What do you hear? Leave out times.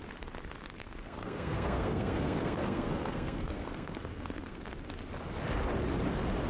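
Storm ambience on an ocean beach: steady rain and wind with surf rolling in.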